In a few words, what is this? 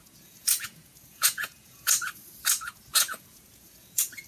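slime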